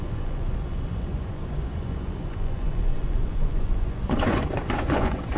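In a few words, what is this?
painting materials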